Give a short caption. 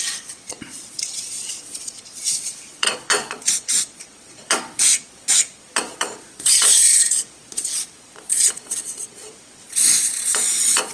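Cleaning glue off thin stainless steel plates with a citrus glue-remover spray and tissue: several short hissing bursts and clinks of metal on the steel bench.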